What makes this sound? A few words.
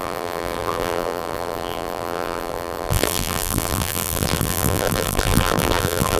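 footsteps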